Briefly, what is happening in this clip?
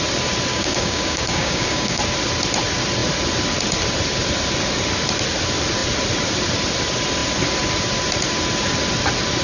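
Computer mouse button clicking softly, each click a quick press-and-release pair.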